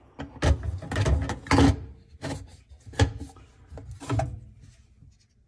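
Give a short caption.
Plastic clicks, knocks and clatter as a GE dishwasher's lower spray arm and filter canister are handled and fitted back into the tub.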